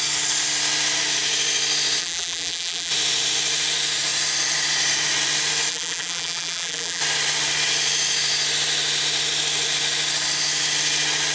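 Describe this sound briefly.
Belt grinder running steadily while a steel knife blade is held to the abrasive belt, free-grinding the bevel.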